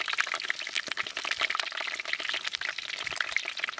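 Hot oil sizzling and crackling steadily around a whole fish deep-frying in a wok.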